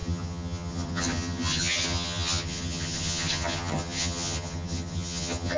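Light metallic jingling and scattered knocks and footsteps on a stage floor, with a woman starting to speak right at the end.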